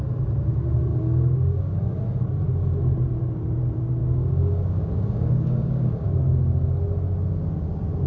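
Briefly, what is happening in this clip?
Inside a NefAZ 5299 city bus: steady engine and road rumble.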